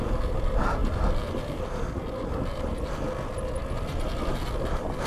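Alta Redshift MXR electric dirt bike riding over a rough dirt trail: a steady low rumble of tyres and chassis over the ground with a faint steady motor whine. A brief rush of hiss comes near the end.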